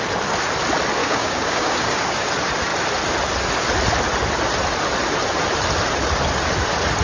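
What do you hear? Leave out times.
Flowing water rushing steadily.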